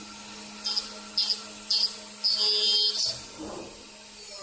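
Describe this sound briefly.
The 5.5 kW water-cooled ATC spindle of a 4-axis CNC router, milling a bassoon body turning on the rotary axis: a steady whine with on-and-off high cutting noise.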